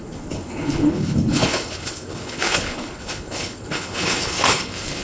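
Light clicks and knocks of plastic toy soldiers being handled and set down on a wooden tabletop, with one sharper click about four and a half seconds in.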